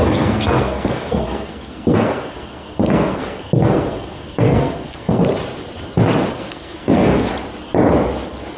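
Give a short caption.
High-heeled leather boots stepping on a hard studio floor.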